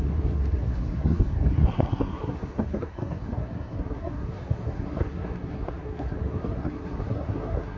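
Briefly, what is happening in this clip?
A vehicle driving along a bumpy dirt track: a steady low engine hum.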